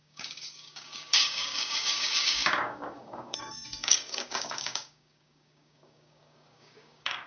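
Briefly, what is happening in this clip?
Rube Goldberg chain reaction running.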